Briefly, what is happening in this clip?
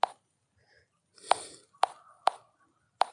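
Fingers tapping on a smartphone held close to its microphone: about a dozen sharp, irregular clicks with faint rustling between them.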